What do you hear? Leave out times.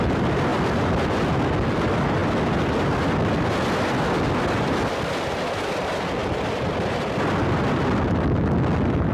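Steady, loud wind rushing over the microphone of a camera on a moving motorcycle, mixed with the running noise of the motorcycle riding along the track.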